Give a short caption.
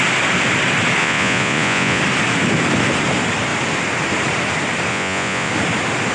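Duduma waterfall's cascades rushing loudly and steadily.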